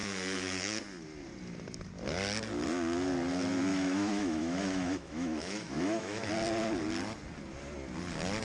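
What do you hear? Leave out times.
Dirt bike engine revving up and down again and again as the rider opens and closes the throttle and shifts while riding over rough dirt, heard close up from a helmet-mounted camera.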